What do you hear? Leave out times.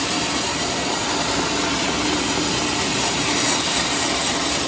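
Circular sawmill blade cutting through a large rain tree (trembesi) log.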